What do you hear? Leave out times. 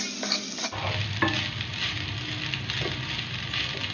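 Flat spatula stirring and tossing rice with fried sweet corn and capsicum in a hot kadai: a steady frying sizzle with many quick clicks and scrapes of the spatula against the pan, and a few sharper knocks.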